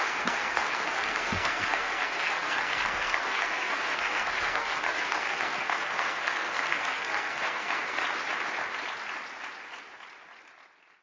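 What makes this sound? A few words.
applause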